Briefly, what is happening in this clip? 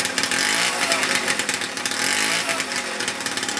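A Puch E50 two-stroke single-cylinder moped engine fitted with a Simson exhaust.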